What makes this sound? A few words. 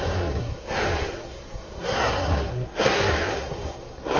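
breathing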